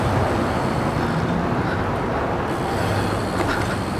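Steady low rushing noise of a BMX bike being ridden, picked up by a phone's microphone held in the rider's hand.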